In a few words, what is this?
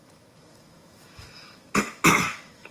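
cough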